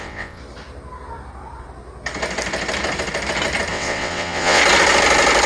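Pfaff 130 sewing machine, driven by a servo motor through a belt, running with a fast, even stitching rattle. It starts about two seconds in, then runs faster and louder for the last second or so before stopping.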